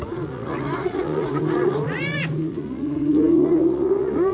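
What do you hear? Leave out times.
Spotted hyenas calling around a kill.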